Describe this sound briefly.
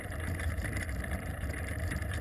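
Steady low rumble of wind and tyre-on-asphalt road noise picked up through a bicycle-mounted GoPro camera while riding on pavement.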